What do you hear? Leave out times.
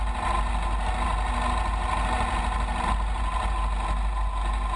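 Chang Jiang 750 sidecar motorcycle's side-valve flat-twin engine running under way.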